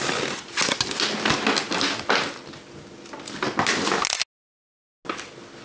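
Paper gift bag and tissue paper rustling and crinkling in irregular crackles as a toddler handles them, broken by a brief gap of silence a little before four and a half seconds in.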